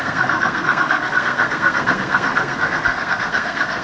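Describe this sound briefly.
Model freight train cars rolling past on the layout's track: a steady metallic whirr and rattle of the small wheels over the rails.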